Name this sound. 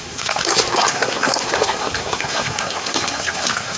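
water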